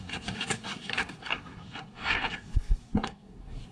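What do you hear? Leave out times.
Metal tools clinking and knocking during scooter brake work.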